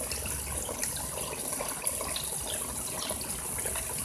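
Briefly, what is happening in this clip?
Water running steadily into a garden koi pond, an even trickling splash.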